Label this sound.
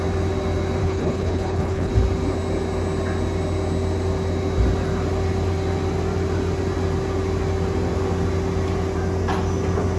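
CNC machine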